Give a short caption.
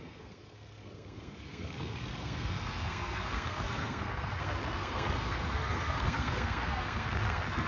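Motorcycle running at road speed, its engine drone mixed with wind rushing over the microphone.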